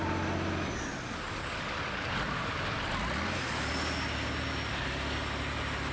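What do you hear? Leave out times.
Large engine of a stripped-down show car running hard, revs rising and falling in steps while the rear tyres spin and skid through burnouts and doughnuts.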